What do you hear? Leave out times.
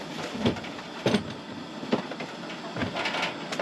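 Steady hiss of a propane burner.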